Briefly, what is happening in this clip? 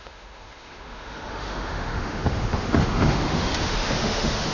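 Wind on the microphone mixed with traffic noise from a car driving over the wooden plank deck of a steel bridge.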